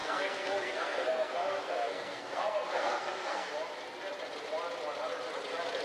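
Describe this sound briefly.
Drag-racing car engines running at the starting line, their pitch wavering up and down as they are revved, with a voice heard over them.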